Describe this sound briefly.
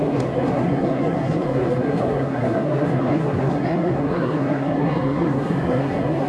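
Cabin sound of a JR Shikoku 2000 series diesel tilting train under way: a steady engine and running drone, with tones that rise slowly as the train gathers speed.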